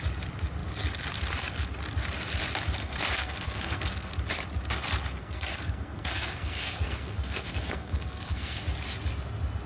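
Plastic courier mailer bag crinkling and tearing as it is pulled open and off a box, then bubble wrap rustling under the fingers. It is an irregular run of crackles, loudest twice in the middle, over a low steady rumble.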